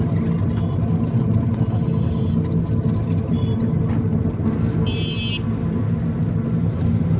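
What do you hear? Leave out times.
A group of voices chanting together without a break, heard from inside a moving electric rickshaw, with street traffic noise around them.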